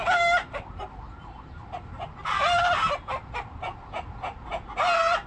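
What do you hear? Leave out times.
Chickens clucking: a steady run of short clucks.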